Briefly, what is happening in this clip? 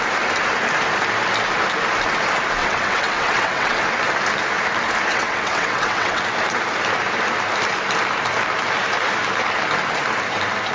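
Audience applauding.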